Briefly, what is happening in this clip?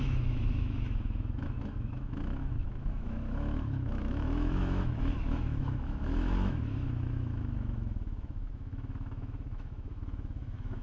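Honda 420 ATV's single-cylinder four-stroke engine running under way.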